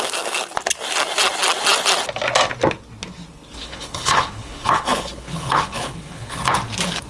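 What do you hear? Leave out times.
Kitchen knife slicing garlic cloves on a wooden cutting board.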